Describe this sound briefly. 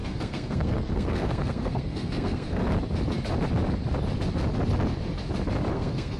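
Moving excursion train heard from its open passenger car: a loud, steady rumble with wheels clattering on the rails.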